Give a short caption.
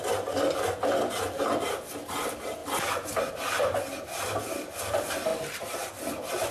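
Block plane shaving a beech barley-twist table leg in quick, repeated strokes, each a short scrape of the blade across the wood.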